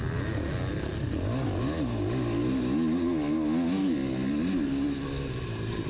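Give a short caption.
Dirt bike engine revving loudly and continuously, its pitch climbing and dropping again and again as the rider opens and closes the throttle around a motocross track.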